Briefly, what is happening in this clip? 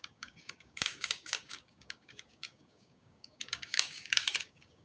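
Hard plastic clicks, snaps and rattles as a car stereo's detachable faceplate is pried apart with a screwdriver and its circuit board handled, irregular and scattered, with a few louder bunches of clatter.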